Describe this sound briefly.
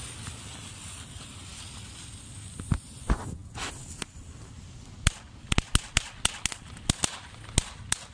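Comet Spiderlight firework going off.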